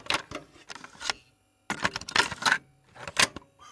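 Rapid runs of clicks and clatter in three bursts: a longer one near the start, another around the middle, and a brief one near the end.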